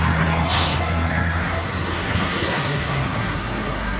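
Road vehicle running, a steady low engine drone with road noise that eases off over the first couple of seconds, and a brief hiss about a second in.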